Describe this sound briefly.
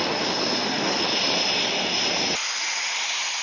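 Panavia Tornado's twin RB199 turbofan engines running at taxi power: a steady jet rush with a high whine.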